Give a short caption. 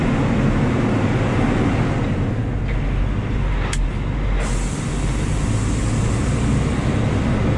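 Kenworth T800 dump truck's diesel engine running steadily as it pulls a loaded side-dump trailer through slow city traffic, the drone swelling now and then.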